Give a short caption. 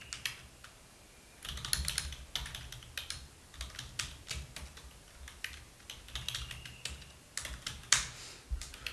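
Typing on a computer keyboard: runs of quick keystroke clicks in short bursts with pauses between.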